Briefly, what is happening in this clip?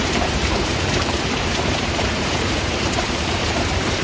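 Rain falling steadily: an even, dense hiss with many small drop impacts, unchanging throughout.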